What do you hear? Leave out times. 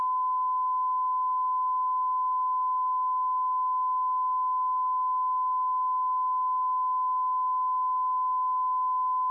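Steady 1 kHz line-up tone recorded with the colour bars at the head of a broadcast tape.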